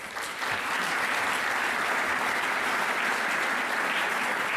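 Audience applauding, starting suddenly at the close of a speech and holding steady.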